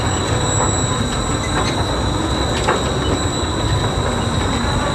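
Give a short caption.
Zamperla Air Race 8.2 amusement ride running mid-cycle, its arms and plane gondolas spinning and flipping: a steady mechanical rumble with scattered clicks and a few louder knocks, over a steady high whine.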